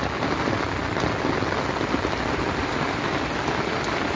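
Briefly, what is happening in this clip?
Steady rain falling on paving and a wet asphalt street.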